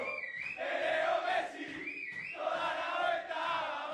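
A group of men chanting and shouting a football celebration chant together in rhythmic phrases, with two brief high gliding notes, one near the start and one about two seconds in. The sound is thin, heard through a phone livestream.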